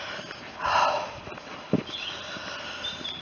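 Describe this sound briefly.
A person breathing close to the microphone while walking.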